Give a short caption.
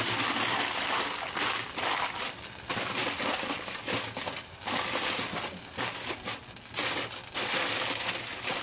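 Aluminium foil crinkling and crumpling as a rack of spare ribs is wrapped in it by hand.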